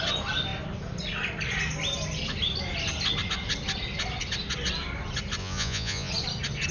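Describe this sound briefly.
Caged sooty-headed bulbul calling, giving a run of short chirps and squawky notes throughout.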